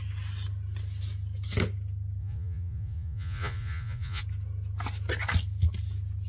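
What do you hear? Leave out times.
Card stock being handled on a craft mat.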